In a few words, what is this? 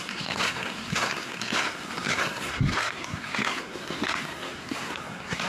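footsteps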